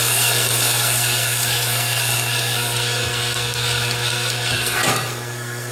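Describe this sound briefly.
Metal lathe turning at low speed with a form tool cutting a radius into a steel bolt head: a steady motor hum under a continuous scraping cutting noise.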